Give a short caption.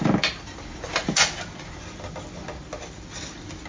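Hands handling a Brother QL-820NWB label printer: scattered plastic clicks and knocks as the roll compartment cover is opened and the packing label inside is pulled out.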